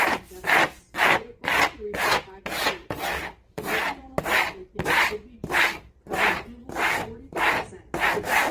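Hand squeegee scraped back and forth over a large vinyl decal sheet, burnishing the vinyl down: rasping paper-and-plastic strokes at a steady rhythm of about two a second, with a brief pause about eight seconds in.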